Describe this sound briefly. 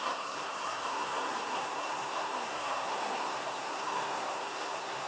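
Handheld hair dryer running steadily, a continuous rush of blowing air.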